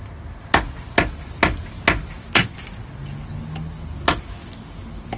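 A run of five sharp knocks about two a second, then a single knock a couple of seconds later and a few faint clicks near the end, over a low hum.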